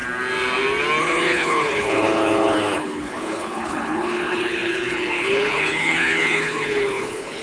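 Cattle mooing: two long calls that rise and fall in pitch, the first lasting about three seconds and the second starting about five seconds in.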